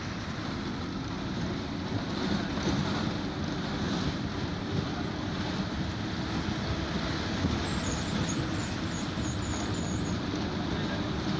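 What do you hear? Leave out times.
Bus engine running steadily under road and wind noise heard through an open window while the bus is driving.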